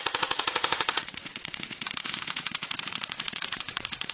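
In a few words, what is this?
airsoft gun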